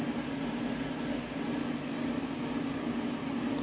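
Steady low hum over a faint even hiss: background room tone with no distinct event.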